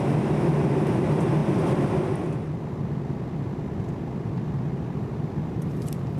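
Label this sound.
jet airliner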